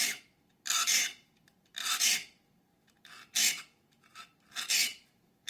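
Small three-cornered saw file sharpening the tiny teeth of a 22-PPI handsaw, one short stroke through each gullet. About seven to nine short file strokes come roughly one a second, with brief pauses between and a few fainter than the rest.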